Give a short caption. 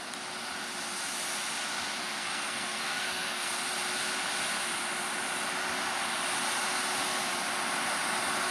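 JCB Fastrac 4220 tractor and Krone BiGPack big square baler working through straw, the engine and baler running steadily and growing louder as they come closer.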